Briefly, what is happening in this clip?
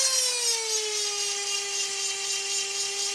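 EzzDoo rotary tool with a diamond grinding bit, running at its top speed setting and grinding chainsaw chain teeth.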